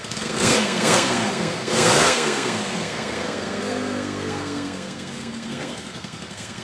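Motorcycle engine, running on oil dosed with EGB Safety Engine Lube additive, revved up three times in quick succession in the first couple of seconds, then dropping back to a steady idle.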